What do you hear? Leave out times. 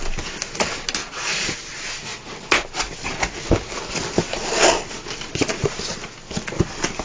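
Packaging being handled during an unboxing: a run of rustling and crinkling with scattered sharp clicks and taps.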